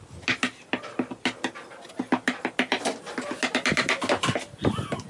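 Small metal spoon clinking and scraping against a small bowl, a run of many quick, irregular clicks.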